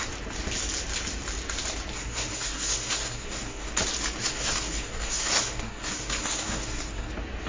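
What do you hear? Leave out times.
Foil wrapper of a jumbo pack of Topps baseball cards being torn open by hand.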